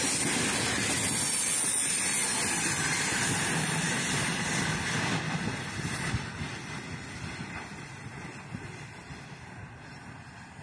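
Wheels of a freight train's open wagons rolling on the rails as the end of the train passes and draws away. The noise fades over the last few seconds.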